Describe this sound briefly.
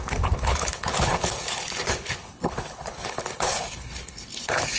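Plastic shrink-wrap being torn and crinkled off a sealed trading-card box by hand.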